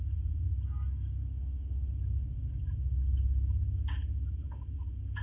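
Steady low rumble of room hum picked up through a doorbell camera's microphone, with a few faint taps about four and five seconds in.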